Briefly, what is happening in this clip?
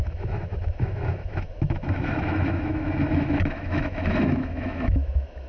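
Muffled underwater noise through a submerged camera's housing.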